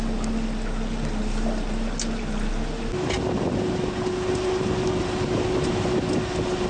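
Boat's outboard motor running steadily at low cruising speed, with wind noise on the microphone. About three seconds in the steady hum abruptly shifts to a different pitch.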